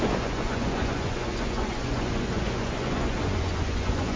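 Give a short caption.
Thunderstorm ambience: steady heavy rain with low rolling thunder that swells several times.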